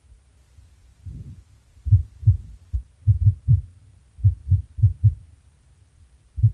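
About a dozen low, dull thumps, irregularly spaced and some in quick runs of two or three, over a faint low rumble.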